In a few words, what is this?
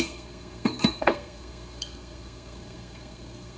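chopsticks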